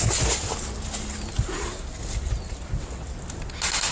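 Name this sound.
airsoft gun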